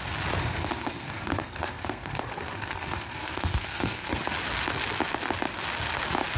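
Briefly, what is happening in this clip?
Aerial fireworks shells bursting in sharp booms.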